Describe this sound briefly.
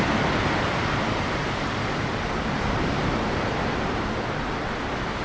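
Sea surf washing onto a rocky shore.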